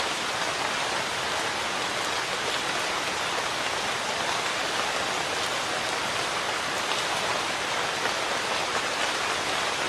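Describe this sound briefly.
Light rain falling steadily: an even hiss of rain with scattered small drop ticks.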